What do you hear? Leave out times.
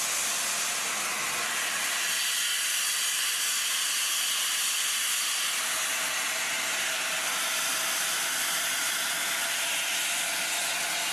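Steam locomotive letting off steam in a steady, loud hiss, with no exhaust beats.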